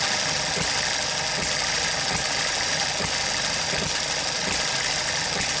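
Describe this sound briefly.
Eachine ET1 single-cylinder gas model hit-and-miss engine running, a steady rapid mechanical clatter.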